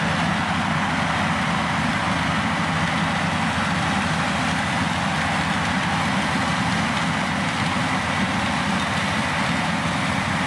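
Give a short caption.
Claas Lexion 750 combine harvester running steadily under load while threshing maize with an eight-row corn header: a constant machine drone of engine and threshing gear with a faint high whine.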